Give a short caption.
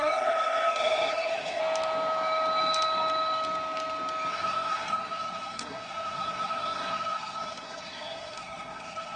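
Jagerndorfer model City Airport Train running past with its factory DCC sound decoder playing a steady electric-traction whine through its small speaker, with occasional clicks from the wheels on the track.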